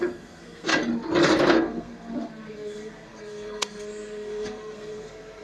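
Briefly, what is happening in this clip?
Case 770 backhoe loader's diesel engine running under hydraulic load.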